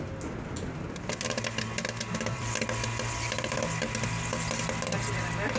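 Popcorn popping in a commercial kettle popcorn machine: a dense, irregular crackle of sharp pops that starts about one and a half seconds in, over the steady hum of the machine's kettle stirring motor.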